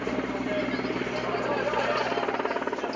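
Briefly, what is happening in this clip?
Shouting voices on a football pitch, players and a small crowd calling out during play, with a few sharp knocks.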